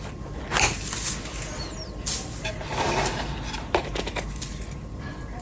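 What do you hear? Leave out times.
Bonsai knob cutter snipping through Japanese maple branches at the trunk base: two sharp snaps.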